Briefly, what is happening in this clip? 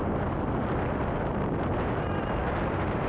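Steady wind rush on the microphone over the noise of a moving vehicle, with no clear breaks or single events.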